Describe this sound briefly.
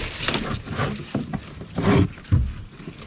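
Irregular knocks, thumps and scuffs from gear being handled and people moving about.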